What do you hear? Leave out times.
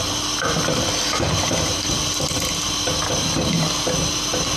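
Wooden spoon stirring thick, fully cooked moong dal in a clay pot.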